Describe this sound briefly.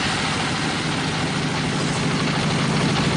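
A 42-inch bandsaw cutting through teak wood, a steady, dense machine noise.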